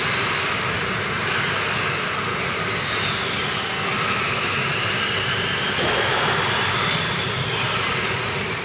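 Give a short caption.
High-pitched whine of several 1:10 electric RC car motors, the pitch gliding up and down as the cars accelerate and slow around the track.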